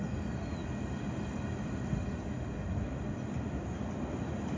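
CN freight train's covered hoppers and tank cars rolling past on the rails, a steady low noise of wheels on track.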